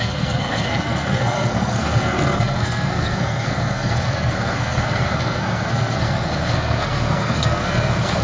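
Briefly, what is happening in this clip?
Sanman 6000 tractor's diesel engine running steadily.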